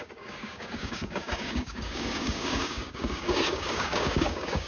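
Paper rustling and rubbing as hands unroll a large rolled art print and its cover sheet and smooth them flat, with a few soft bumps.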